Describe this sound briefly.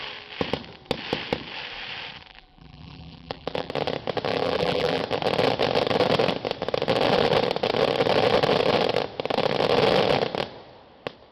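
Fireworks display: a rapid barrage of aerial shell launches and bursts, many sharp bangs in quick succession.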